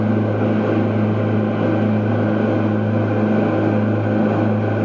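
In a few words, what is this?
boat engine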